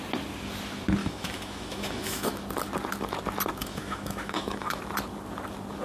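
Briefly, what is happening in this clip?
Wooden stick stirring dry black powder and dish soap in a tin can.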